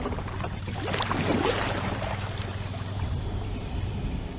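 Kayak paddle strokes splashing and dripping in shallow creek water, quieting after about three seconds as the kayak runs into the grass of the bank.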